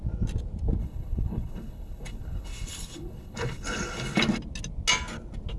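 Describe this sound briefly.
Ratchet and long socket extension working on the brake caliper bracket bolts: irregular metallic clicks and scrapes.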